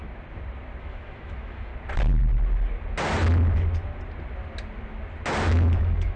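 Three shots from a 9mm pistol in an indoor shooting range, each with a long reverberating tail: the first about two seconds in, the second a second later, the third about two and a half seconds after that.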